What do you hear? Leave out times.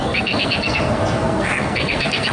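Rattling animal calls.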